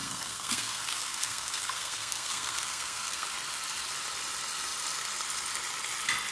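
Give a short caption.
Chicken breasts sizzling steadily as they sear in oil in a stainless steel pan.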